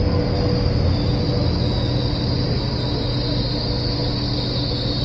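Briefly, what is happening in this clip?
Trenitalia ETR 104 Pop electric train pulling in and braking to a stop, running with a steady rumble.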